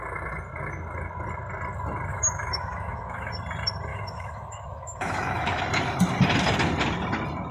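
Sonalika tractor diesel engines running as tractors pull trailers over rough ground. About four and a half seconds in, the sound turns suddenly louder and rougher as a tractor is heard close by.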